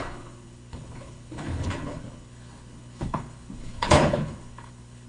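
A few knocks, bumps and scrapes of someone settling in at a table with a microphone on a stand, the loudest a little past halfway, over a steady low hum.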